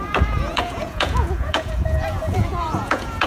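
Playground spring riders rocking back and forth, giving about six sharp, irregularly spaced clicks and knocks.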